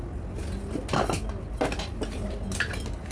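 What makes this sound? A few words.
pot lid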